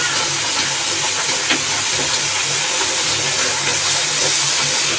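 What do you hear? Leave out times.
Puris deep-frying in hot oil: a steady sizzle of the oil, with a few light clicks of the wire frying spoon against the pan as they are pressed and turned.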